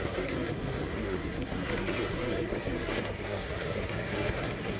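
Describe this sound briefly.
Go-kart engine running hard, heard from on board, its pitch rising and falling as the kart slows for corners and accelerates out of them.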